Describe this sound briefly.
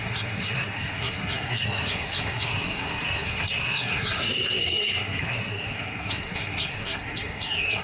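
Birds chirping in quick runs of short rising and falling notes.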